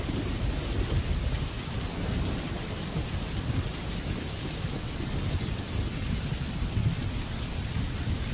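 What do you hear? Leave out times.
Steady heavy rain with thunder rumbling low throughout.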